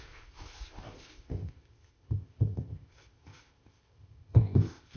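Hands mixing and kneading a soft cookie dough of flour, eggs, sugar and oil in a glazed clay bowl: irregular rubbing and pressing sounds with a few dull, soft thumps as the dough is pushed against the bowl.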